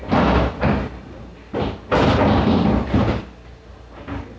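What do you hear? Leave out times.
Plastic basket of a Samsung French-door refrigerator's freezer drawer being set and pushed into place.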